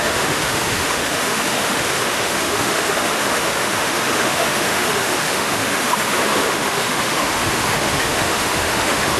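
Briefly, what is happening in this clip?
Creek water rushing and splashing over rocks in a small waterfall, close up and steady throughout.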